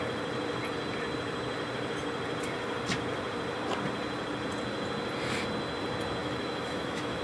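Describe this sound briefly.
A steady electrical hum with a faint, high-pitched continuous tone.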